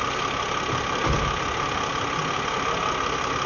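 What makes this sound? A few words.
ambulance siren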